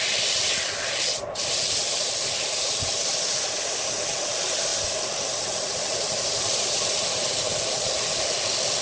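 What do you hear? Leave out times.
Sandpaper hissing steadily against a wooden vase spinning on an electric wood lathe.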